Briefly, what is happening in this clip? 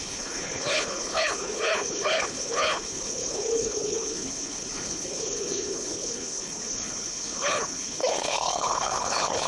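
Steady high insect drone in the forest.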